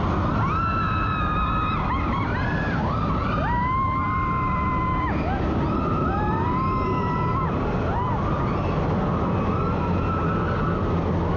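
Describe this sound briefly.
Big Thunder Mountain mine-train roller coaster running at speed: a loud, steady rumble of the train and rushing air, with long wailing cries that rise and fall over it.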